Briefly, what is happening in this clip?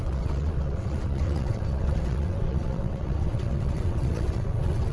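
Interior noise of a Volvo B9TL double-decker bus under way: its diesel engine hums steadily with road rumble and light rattles from the body.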